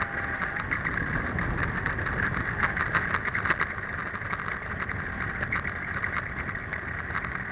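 Slo-Stick electric park flyer's motor and propeller running with a steady whine on its landing rollout, while the wheels and light airframe rattle over rough dirt with many clicks and knocks, densest about two to four seconds in.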